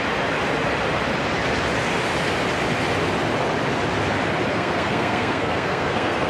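Steady rushing noise of a freight train of autorack cars rolling along the track at a distance, blended with wind.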